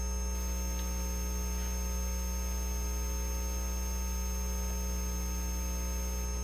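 Steady low electrical mains hum, with nothing else over it.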